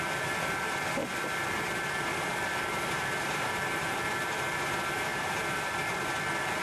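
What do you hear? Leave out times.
6LN-120 rice huller running steadily while milling, a loud even mechanical rush with a steady high whine over it.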